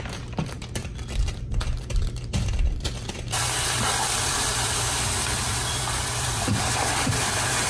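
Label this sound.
frying pan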